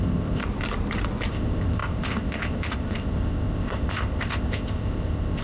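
A deck of tarot cards being shuffled by hand: irregular light clicks and slaps of cards against each other, several a second.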